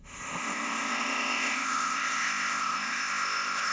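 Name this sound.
angle grinder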